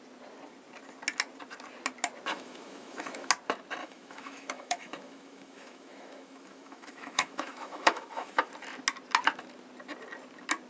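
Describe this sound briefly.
Irregular light clicks and taps of rubber loom bands being stretched onto and pushed down the plastic pegs of a Rainbow Loom, some coming in quick clusters.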